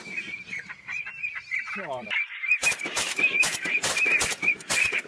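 Waterfowl honking and calling rapidly, a dense run of short harsh calls over a steady warbling chatter, with one gliding call about two seconds in.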